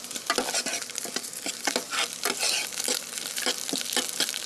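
Spoon stirring and scraping arborio rice in a hot saucepan with a light sizzle, the rice toasting in olive oil for risotto; the spoon clicks irregularly against the pan, with a quick run of sharper clinks near the end.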